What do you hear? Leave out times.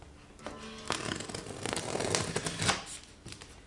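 Knife cutting open a cardboard shipping box: a few sharp snaps and knocks as the plastic strapping band is cut and handled.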